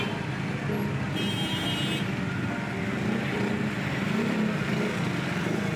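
Traffic noise from a jammed road: cars and motorcycles running in stop-and-go traffic.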